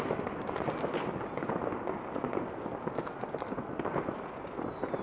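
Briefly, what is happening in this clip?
Many fireworks and firecrackers going off at once: a dense, overlapping run of bangs and pops over continuous crackling.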